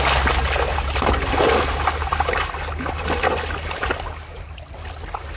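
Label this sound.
water splashing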